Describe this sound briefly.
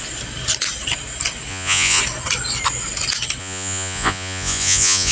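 Scissors snipping through the stalks of old leaves on potted Chinese cabbage: a few sharp, separate clicks, with rustling as the leaves are handled.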